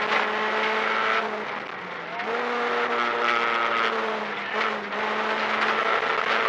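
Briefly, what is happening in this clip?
Renault Clio rally car engine heard from inside the cabin, driven hard on a gravel stage. The engine note holds steady between short lifts, and its pitch dips and climbs again a few times as the gears change.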